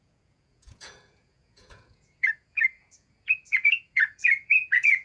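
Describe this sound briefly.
Yellow-vented bulbul singing in its wild-type style: fast runs of loud notes, broken by pauses with only a few scattered notes.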